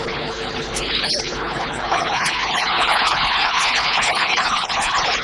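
Steady electrical mains hum under a constant hiss, with the hiss swelling slightly in the middle.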